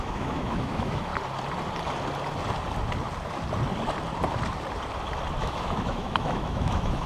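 Wind buffeting the microphone over lapping lake water, a steady low rumble with a few faint, sharp ticks scattered through.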